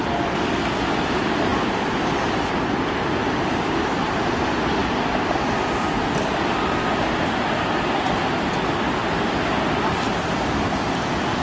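Steady, even airport noise: the rumble of jet engines at taxi idle, with no distinct events.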